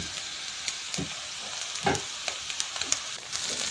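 Mussels and sliced onions sizzling in oil in a non-stick pan: a steady hiss with small crackling pops, and a few soft low knocks.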